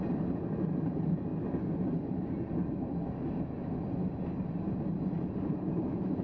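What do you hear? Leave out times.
Freight train of covered grain hopper cars rolling past, steel wheels on the rails making a loud, steady noise.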